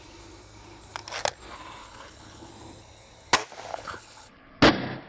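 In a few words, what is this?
air rifle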